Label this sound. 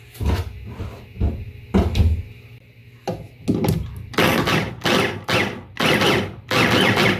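food chopper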